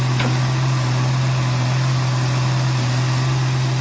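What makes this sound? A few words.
excavator engine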